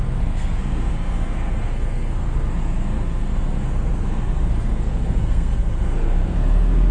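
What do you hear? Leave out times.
Freightliner Cascadia semi truck's diesel engine heard from inside the cab, a steady low rumble that swells briefly as the truck pulls ahead.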